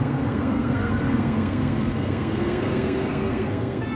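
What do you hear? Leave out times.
Automated container crane working over a semi-truck to lift the container off its chassis: a steady machinery drone whose motor pitch slowly rises and falls.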